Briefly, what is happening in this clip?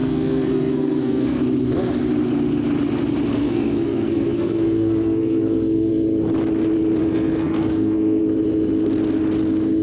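Sport motorcycle engine running at steady cruising revs while being ridden, heard from onboard with wind rush.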